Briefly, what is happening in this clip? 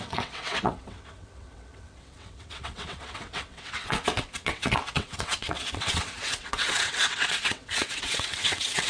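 Abrasive paper rubbed by hand over a steel part of an antique Bulldog revolver held in a bench vise, in fast back-and-forth strokes, to take off rust. A few light clicks and knocks of metal parts being handled come first.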